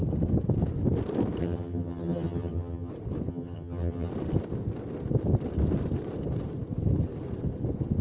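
Wind buffeting the microphone of a camera moving along a dirt road: a loud, continuous low rumble that flutters irregularly.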